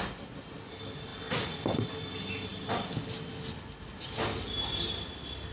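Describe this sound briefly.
Hands handling and pressing small cut pieces of art paper onto a paper stem, making scattered paper rustles and light scrapes.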